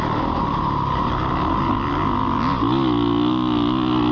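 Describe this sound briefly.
Motocross dirt bike engine being ridden hard, revving up and down over and over as it climbs and falls in pitch.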